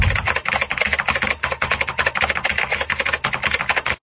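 Rapid computer-keyboard typing: a fast, uneven run of many keystrokes. The tail of a whoosh fades out just as the typing begins.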